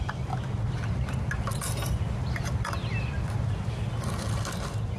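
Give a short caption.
Camp cooking gear and food containers being handled.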